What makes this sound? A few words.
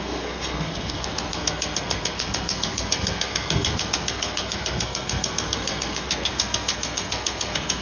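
laser welder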